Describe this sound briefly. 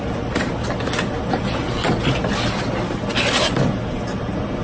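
Cardboard box being opened by hand: scattered light taps and clicks as the flaps are handled.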